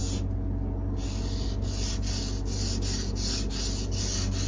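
Carbon-steel blade of a Mora Companion knife scraped back and forth across a wet 1000-grit whetstone in short, quick strokes, about three a second after a short pause near the start, honing the tip.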